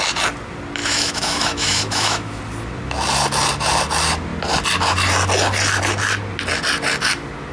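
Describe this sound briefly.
An abrading stone rubbed back and forth along the edge of an obsidian knife blade, a dry scraping in several bouts of quick strokes with short pauses between. The edge is being ground down to even it out before the high points are pressure flaked off.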